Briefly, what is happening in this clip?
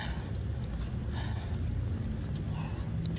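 A man breathing hard after burpees: a few short, heavy exhalations.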